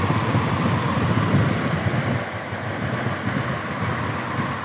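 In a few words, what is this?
car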